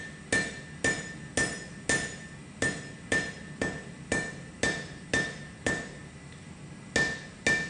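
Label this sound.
hammer on anvil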